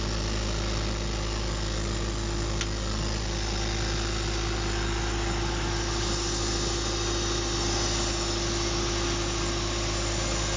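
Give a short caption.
Self-contained air compressor's John Deere four-cylinder diesel engine cranked on the key.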